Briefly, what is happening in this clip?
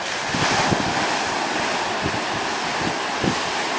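Sea surf breaking and washing in a steady rush, with a few low thumps of wind buffeting the microphone.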